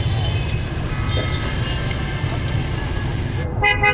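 A motorbike horn beeps twice in quick succession near the end, over a steady low rumble of street traffic.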